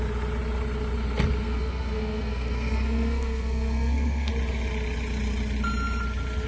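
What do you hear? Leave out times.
Heavy vehicle engine running steadily, a wheel loader clearing snow.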